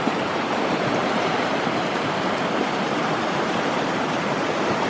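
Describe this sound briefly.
Shallow mountain river rushing over a stony gravel bed: a steady, even rush of water.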